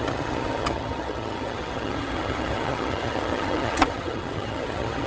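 A metal spoon stirring onion gravy in a skillet, clinking against the pan three times, over a steady hiss.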